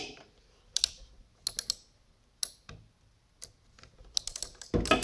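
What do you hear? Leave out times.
Scattered clicks, clinks and knocks of hand tools being handled as a socket ratchet is picked up and fitted, ending with the ratchet set onto a bolt of the mower's plastic air-filter housing.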